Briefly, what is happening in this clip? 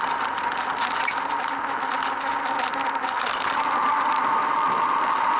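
Bicycle riding noise on a paved path: a steady hum of rolling and movement with frequent small clicks and rattles as the bike goes over the pavement.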